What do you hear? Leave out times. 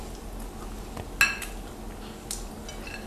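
Close-up chewing and mouth sounds of a person eating rice and curry by hand, with scattered wet smacks and occasional crunches, over a steady low hum.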